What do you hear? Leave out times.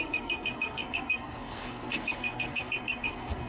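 JUKI DDL-9000C sewing machine's touch-panel control beeping as the needle-thread-tension down arrow is held.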